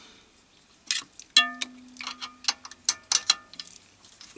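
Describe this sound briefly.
Metal clicks and knocks as a spanner locks up the change-gear arm on a Myford ML7 lathe.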